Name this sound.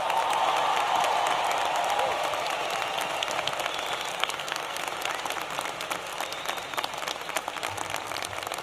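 applause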